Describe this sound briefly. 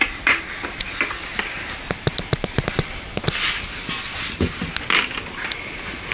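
Handling noise from a Yamaha DD-10 drum machine and its cables being moved about on a bed.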